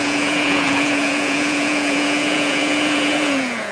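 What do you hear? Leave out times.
Handheld electric whisk whipping softened mango butter, shea butter and coconut oil in a plastic tub.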